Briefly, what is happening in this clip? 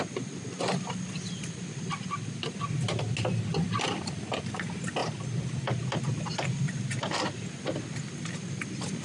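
Scattered light knocks and clicks of long vinyl post-wrap pieces being carried, handled and fitted around a porch post, over a steady low rumble.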